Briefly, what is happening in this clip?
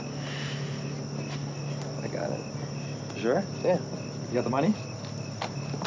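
Crickets chirping steadily at night.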